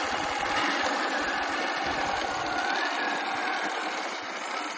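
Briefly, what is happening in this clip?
Electric drivetrain of a 1:5 scale RC Fennek armoured car model running over rough ground.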